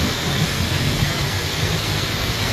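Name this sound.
waterfall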